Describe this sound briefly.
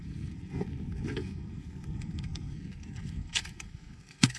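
A large snook handled on a boat's deck.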